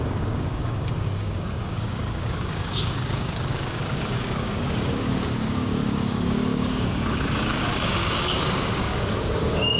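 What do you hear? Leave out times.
Congested street traffic heard up close: motorcycle, tricycle and car engines running alongside and ahead, a steady low rumble with engine notes swelling and fading as vehicles pass.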